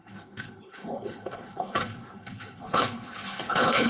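Hand-kneading wheat-flour dough in a stainless steel bowl: soft knocks and scrapes as the dough is pushed against the bowl, then two loud clanks about three and three and a half seconds in that leave the steel bowl ringing.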